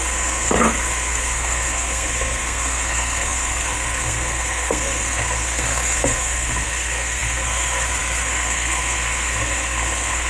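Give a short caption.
Eggplant frying in a wok over a gas burner.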